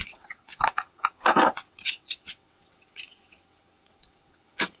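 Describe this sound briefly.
Hands squishing, poking and stretching slime, giving irregular wet clicks, pops and crackles in clusters.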